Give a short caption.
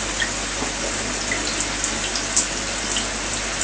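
Shower water running: a steady hiss of spray with scattered drips and small splashes on the shower tray.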